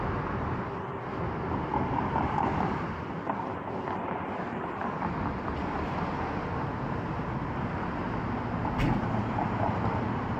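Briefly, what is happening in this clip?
Steady city road traffic: cars and vans running along a multi-lane road, heard as a continuous hum with slight swells as vehicles pass.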